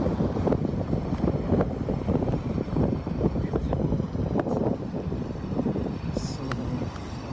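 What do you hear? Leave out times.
Wind buffeting a phone microphone outdoors.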